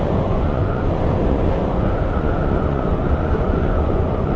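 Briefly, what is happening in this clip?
KTM 390 Duke's single-cylinder engine running under way at a steady road speed, with wind noise over the microphone.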